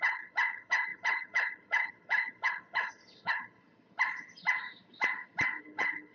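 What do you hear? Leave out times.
Pileated woodpecker calling.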